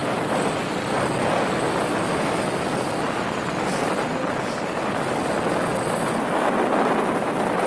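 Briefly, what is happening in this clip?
Wind rushing over the microphone of a moving motorcycle, mixed with the Harley-Davidson Sportster 1200's air-cooled V-twin engine and road noise.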